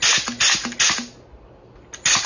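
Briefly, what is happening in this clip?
A 3D-printed semi-automatic HPA (high-pressure air) foam blaster firing five sharp blasts of compressed air.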